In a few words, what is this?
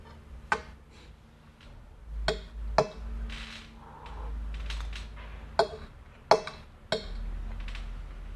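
spoon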